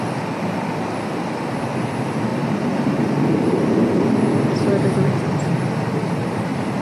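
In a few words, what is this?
background noise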